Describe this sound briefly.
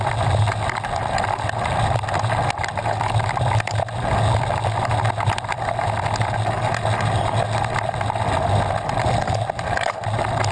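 Mountain bike ridden over a dry dirt and gravel trail: steady tyre rumble with the bike's rattles and clicks and wind noise on the microphone.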